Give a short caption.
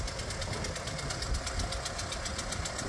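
1924 Ford Model T coupe's four-cylinder flathead engine running with a fast, even putter as the car drives at low speed.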